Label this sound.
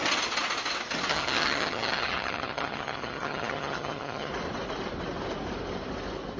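roller coaster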